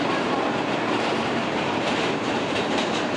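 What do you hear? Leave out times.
R160 subway car with Alstom propulsion running at speed on elevated track, heard from inside the car: a steady rumble and hiss of wheels on rail.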